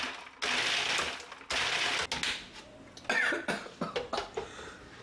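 Cuisinart food processor pulsed to chop garlic, a chili pepper and cooked monkey puzzle seeds: three bursts of about a second each, then several shorter pulses a little after the halfway point.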